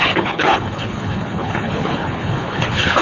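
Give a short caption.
Hand-cranked boring bar cutting the spindle bore of a tractor's cast front axle.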